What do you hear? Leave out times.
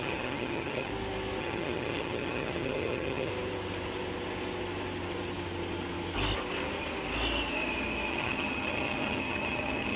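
Old tractor's engine running steadily under load, towing a trailer brim-full of earth, heard from the driver's seat. A high steady whine runs over much of it, with a few short knocks and rattles.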